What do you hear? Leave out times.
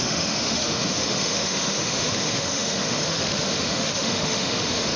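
A heavy vehicle's engine running steadily at close range, a dense unbroken mechanical noise with no let-up.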